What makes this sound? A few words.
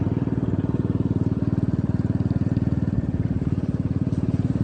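motorcycle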